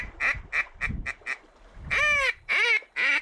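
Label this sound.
duck call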